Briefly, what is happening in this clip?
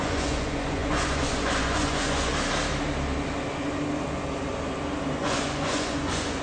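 Running PSA nitrogen generator plant: the 55 kW Kaeser air compressors give a loud, steady drone with a constant hum, overlaid with rattling and several swells of rushing air.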